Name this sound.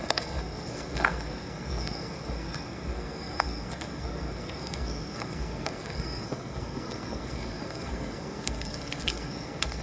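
insects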